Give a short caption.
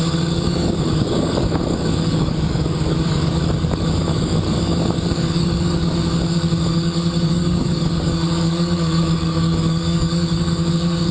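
Spider Quad quadcopter's motors and propellers, heard from the onboard GoPro: a steady propeller drone holding one pitch, with a rushing noise underneath.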